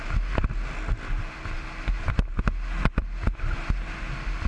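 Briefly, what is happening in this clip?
Dirt bike ridden fast over a sandy trail, heard through a helmet-mounted camera: wind buffeting the microphone over the muffled engine, with frequent sharp knocks as the bike and helmet take the bumps.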